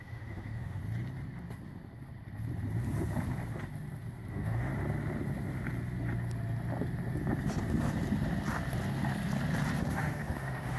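Toyota FJ Cruiser's 4.0-litre V6 engine running at low revs as the truck crawls over rocky ground, its note rising and falling with the throttle and growing louder as it comes near. Scattered knocks and crunches come from the tyres on rock.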